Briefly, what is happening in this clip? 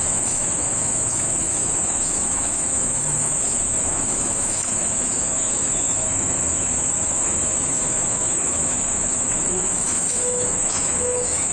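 A steady, high-pitched insect-like shrill.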